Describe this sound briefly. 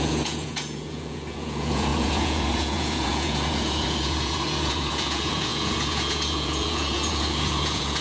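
Passenger train's rear power car, a diesel generator car, rolling past at close range with its generator engine running and wheels on the rails. A steady low hum holds at much the same level as the train moves off.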